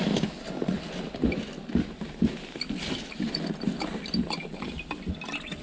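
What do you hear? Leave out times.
Scattered light clicks and knocks from a plastic antifreeze jug being handled and tipped over a snowmobile's coolant reservoir.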